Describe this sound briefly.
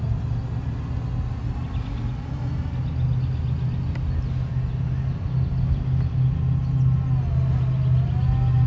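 Quadcopter drone's brushless motors and propellers humming in flight, with a steady low rumble underneath.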